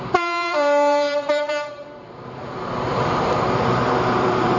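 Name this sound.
freight train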